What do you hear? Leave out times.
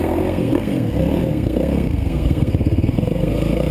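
Dirt bike engine revving up and down continuously under throttle, heard from on the bike while it rides a rough trail.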